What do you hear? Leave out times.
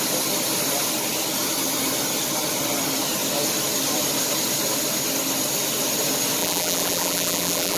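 Steady drone of a Claas combine unloading grain through its auger spout into a grain cart, the engines and the stream of pouring grain blended into a constant hiss that does not change.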